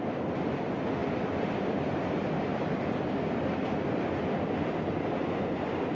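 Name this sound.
train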